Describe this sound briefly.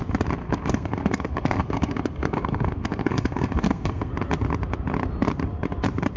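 Fireworks display going off without pause.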